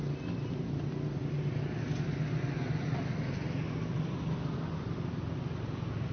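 Steady low engine hum of a motor vehicle running in the background, unchanging, with a faint tick about one and a half seconds in.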